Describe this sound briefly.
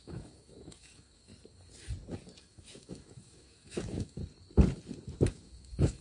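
Bare hands digging and scraping through loose, dry soil to unearth sweet potatoes: soft crunching and rustling of dirt.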